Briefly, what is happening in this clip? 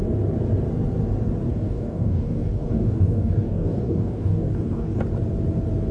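Steady low rumble of a car driving at city speed, heard from inside the cabin, with road and engine noise. A faint whine above it rises and falls several times as the car speeds up and slows.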